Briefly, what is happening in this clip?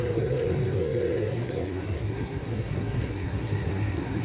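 Trenitalia Intercity train running slowly past a station platform: a steady rumble of coach wheels on the rails.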